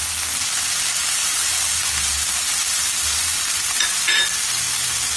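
Chicken strips sizzling in hot oil in a nonstick frying pan: a steady high hiss, with two brief clicks about four seconds in.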